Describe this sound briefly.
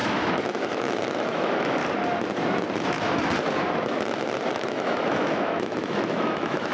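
Aerial fireworks going off in a dense, unbroken barrage: rapid crackling and bangs from crackling stars and shell bursts, with no pauses.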